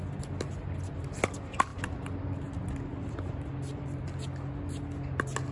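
Pickleball paddles striking the ball: sharp pops, the loudest two about a third of a second apart early in the rally and another near the end, with fainter pops between, over a steady low hum that grows in the second half.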